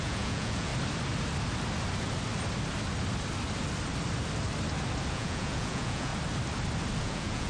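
Heavy rain pouring steadily: a dense, even wash of noise with a strong low rumble beneath it.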